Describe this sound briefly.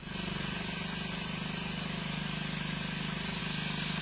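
A motorcycle engine, most likely a four-stroke petrol engine, running steadily to drive a water pump, mixed with the rushing of water gushing out of the pump's outlet pipe.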